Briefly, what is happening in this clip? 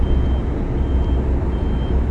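Diesel engines of concrete mixer trucks running with a steady low rumble.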